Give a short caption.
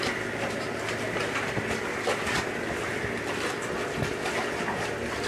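River boat's engine running steadily.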